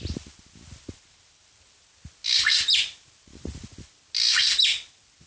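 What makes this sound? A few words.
drongo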